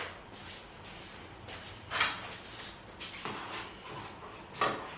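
Handling noise on a sewing worktable: a run of short rustles and scrapes of fabric and tools, the sharpest about two seconds in and another near the end.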